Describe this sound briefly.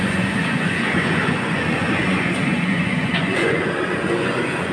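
Steady roar of a commercial wok range's gas burner and kitchen exhaust, with the metal ladle scraping and knocking against the wok a few times as the dish is stirred.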